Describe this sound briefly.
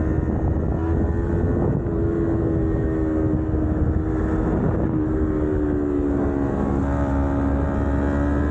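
Kawasaki Ninja 250R's parallel-twin engine heard from the rider's seat while riding, holding a steady pitch for stretches, dipping sharply a few times and climbing again as the throttle is rolled on.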